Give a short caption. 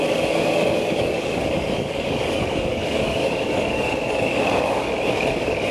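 Triumph Thunderbird 900's three-cylinder engine running as the motorcycle is ridden at road speed, under a heavy rush of wind noise.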